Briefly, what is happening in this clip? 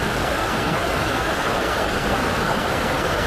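Waterfall pouring over a rock slab into a pool: a steady, even rush of water.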